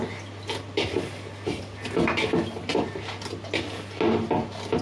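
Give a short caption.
Hands kneading soft yeasted naan dough in a bowl: irregular soft thumps and knocks as the dough is pressed and turned against the bowl, over a steady low hum.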